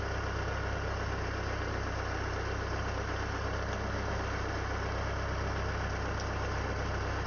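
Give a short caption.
Tractor engine running steadily near idle while its front-loader forks slowly lift a heavy load.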